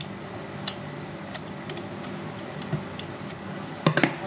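Kitchen scissors snipping through a mantis shrimp's shell in scattered light clicks, then a quick cluster of several louder knocks on the wooden chopping block near the end.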